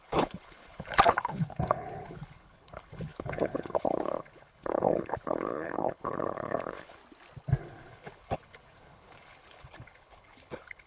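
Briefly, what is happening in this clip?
Water sloshing and gurgling against an underwater camera on a freediver, coming and going in uneven muffled surges.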